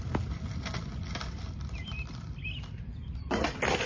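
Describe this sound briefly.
Skateboard rolling on rough concrete, with sharp pops and clacks as the board snaps, lands and slaps the ground, in several separate attempts at a trick up a concrete ledge. One attempt ends with the board flipping away and rolling off on its own.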